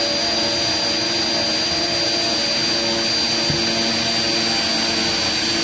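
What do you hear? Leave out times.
Cordless drill with a small twist bit drilling a hole through the plastic seat-belt arm housing. A short spin comes first.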